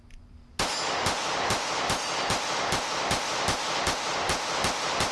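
Taurus G3c compact 9mm pistol firing Buffalo Bore 124-grain +P+ jacketed hollow points: about a dozen shots in steady rapid fire, roughly two and a half a second, starting about half a second in, each shot ringing on into the next.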